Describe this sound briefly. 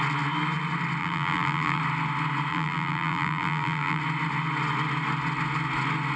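Gaui 500X quadcopter's electric motors and propellers droning steadily, heard loud and close from a camera mounted on the craft.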